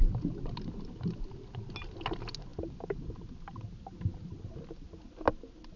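Muffled underwater ambience: a low rumble with many scattered small clicks and bubble pops, slowly growing quieter, with one sharper click near the end.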